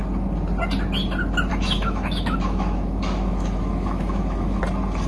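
Cockatiel chirping: a quick run of short calls through the first half or so, which stop a little after two and a half seconds in, over a steady low hum.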